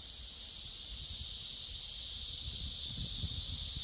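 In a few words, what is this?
cicada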